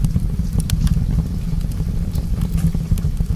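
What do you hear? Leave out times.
Wood fire burning in a fireplace: irregular sharp crackles and pops over a steady low rumble.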